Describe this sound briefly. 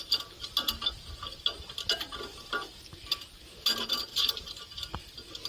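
Pliers working steel wire around the corners of a steel plate on a tractor seat's spring base: irregular metallic clicks, clinks and scrapes as the wire is twisted tight.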